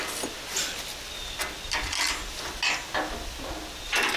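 Window screen frame being worked with a hand tool on a tabletop: a string of short scrapes and clicks, the loudest cluster near the end, over a low wind rumble on the microphone.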